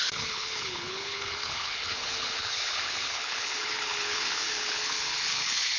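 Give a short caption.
N-scale TOMYTEC Railway Collection JR 713 series model train running on its track: the whir of its small motor and its wheels on the rails, with a faint wavering whine.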